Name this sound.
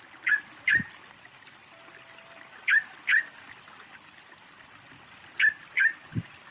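bulbul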